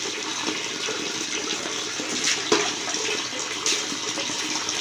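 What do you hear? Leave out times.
Steady running and splashing water as a wet dog is rinsed with water poured from a plastic dipper, with a few short, sharper splashes or knocks standing out now and then.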